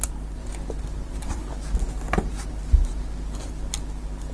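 Plastic building bricks being handled and pressed onto a model: a few faint, scattered clicks and taps over a low steady hum.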